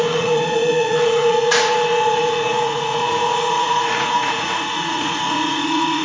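Acoustic feedback from condenser microphones aimed at active loudspeakers in a no-input setup: several steady howling tones sound at once. Partway through, one tone fades out and a lower one comes in near the end. There is a single sharp click about two seconds in.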